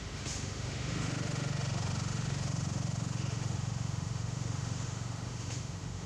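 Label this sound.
vehicle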